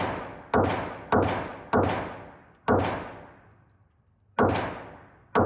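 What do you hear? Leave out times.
Firearm shots, about nineteen in all, each echoing briefly.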